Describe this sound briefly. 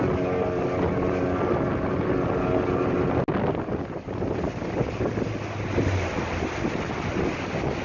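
Small open motorboat's engine running under way, with wake spray hissing and wind on the microphone.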